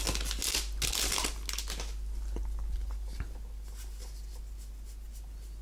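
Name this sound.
foil wrapper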